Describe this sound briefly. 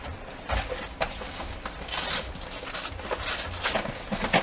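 Irregular clicks, knocks and rustles of someone rummaging through fishing tackle for a hook.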